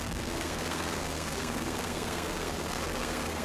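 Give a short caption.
Military helicopters' rotors and turbine engines running as they hover and fly low, a steady dense chop and rumble.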